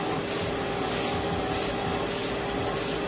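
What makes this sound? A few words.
airbrush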